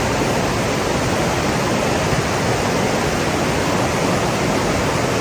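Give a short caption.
River water rushing over rocks and shallow rapids: a steady, even rush of flowing water that does not change.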